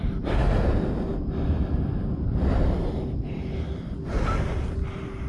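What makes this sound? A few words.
breathing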